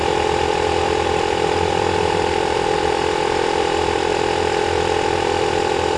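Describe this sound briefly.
Air compressor running steadily to recharge its tank after the air gun drained it: a constant mechanical hum with a rattling, pulsing low end.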